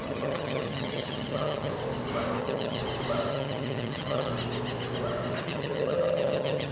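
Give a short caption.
Picazuro pigeon cooing.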